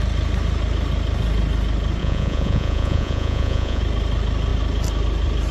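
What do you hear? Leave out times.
Vehicle engine idling with a steady low rumble.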